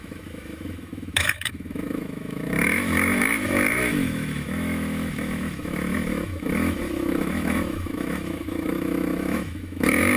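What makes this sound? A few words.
motorcycle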